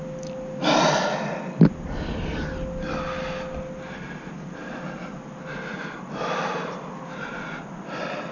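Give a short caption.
A climber breathing hard.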